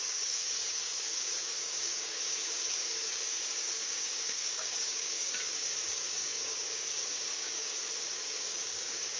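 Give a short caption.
Sliced meat sizzling in an aluminium wok in its own juices, a steady loud hiss, with a few light scrapes and taps of a metal spatula.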